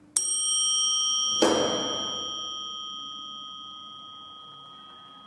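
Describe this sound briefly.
Elevator landing arrival bell.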